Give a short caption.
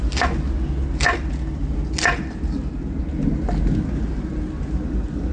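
Knife chopping on a cutting board.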